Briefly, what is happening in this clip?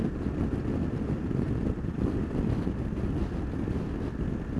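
Heavy wind buffeting on a camera microphone while riding a BMW F850GS Adventure motorcycle at about 40 mph. Underneath the wind is the rumble of the bike's parallel-twin engine and road noise.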